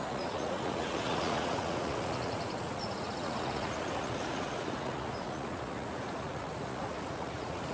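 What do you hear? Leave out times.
Steady seaside ambience.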